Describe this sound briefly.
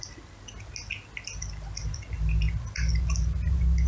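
A cat crunching dry kibble, a quick irregular run of small crisp crunches.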